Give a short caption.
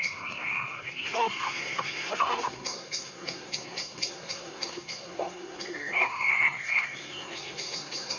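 Small birds chirp and twitter throughout.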